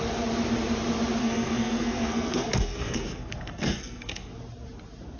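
Commercial refrigerator's fan and refrigeration unit humming steadily with a clear tone. The hum stops short, then come a few sharp knocks about two and a half seconds in, as of the insulated door being shut, and one more about a second later.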